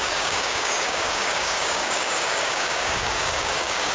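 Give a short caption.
Steady rush of sea water washing against breakwater rocks.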